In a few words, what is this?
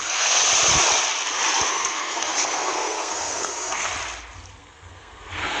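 waves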